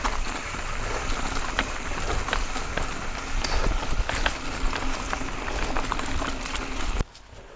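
Mountain bike ridden along a forest trail, heard through an action camera with wind rushing over its microphone: a steady loud rumble and hiss with scattered sharp rattling clicks from the bike. The noise drops away suddenly near the end.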